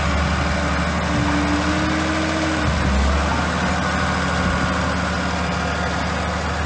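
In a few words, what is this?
bulldozer engine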